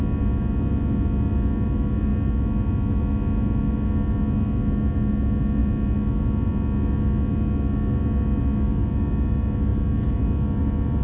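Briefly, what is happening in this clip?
Steady in-flight cabin noise of an Airbus A220, its Pratt & Whitney PW1500G geared turbofans giving a constant drone with several held tones over a low rumble.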